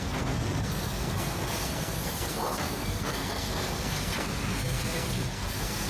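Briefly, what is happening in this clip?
Sheet-steel filing-cabinet panels being fitted by hand: scattered metallic knocks and rattles over steady background noise.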